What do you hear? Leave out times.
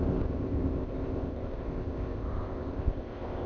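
Many motorcycle engines running together at low speed in a dense mass ride, a steady low rumble with no single bike standing out.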